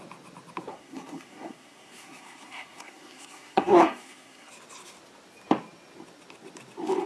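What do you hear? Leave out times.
Close-up handling of leather wrapped over a seat-belt buckle, with a marking pencil scratching on it.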